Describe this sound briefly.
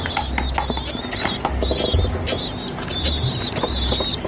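Two-week-old domestic pigeon squabs squeaking.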